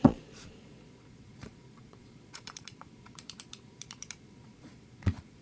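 Typing on an NK65 custom mechanical keyboard with lubed Gateron Oil King linear switches, an aluminum plate and PBT keycaps: a quick run of keystrokes in the middle, with two heavier low thumps, one near the start and one near the end.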